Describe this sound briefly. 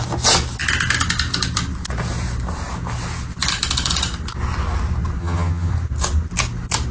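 Close-up paper-crafting sounds for journal decorating. Scissors snip paper in runs of quick clicks, and paper and stickers rustle as they are handled and laid down.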